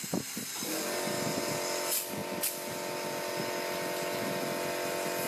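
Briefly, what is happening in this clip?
A steady machine drone that gets louder.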